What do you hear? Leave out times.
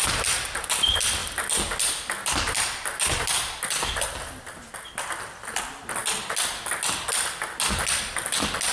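Table tennis rally.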